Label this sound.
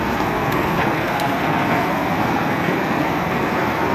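floodwater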